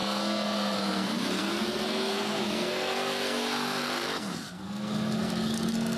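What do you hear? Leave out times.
Drag-racing car engines idling and revving at the starting line, their pitch swinging up and down.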